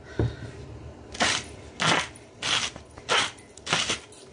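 Salt being dispensed over a bowl of raw meatball mixture: a series of about six short, gritty bursts roughly two-thirds of a second apart, starting about a second in.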